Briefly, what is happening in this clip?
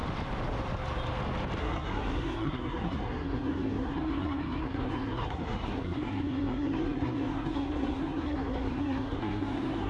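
Royal Enfield 450 cc single-cylinder engine running while the motorcycle is ridden, with wind rush on the helmet-mounted microphone.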